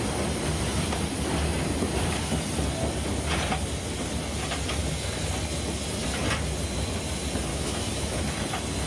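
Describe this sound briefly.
Cab of the Southern Railway 4501 steam locomotive under way: a loud, steady rumble and hiss of the running engine, with sharp clicks now and then.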